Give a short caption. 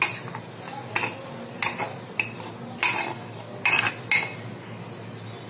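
A metal spoon clinking and scraping against glass mixing bowls while gram flour is scooped from one bowl into another, about eight sharp clinks at uneven intervals.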